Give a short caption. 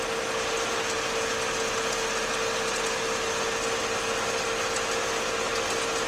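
Case 885 XL tractor's diesel engine running steadily while driving along the road.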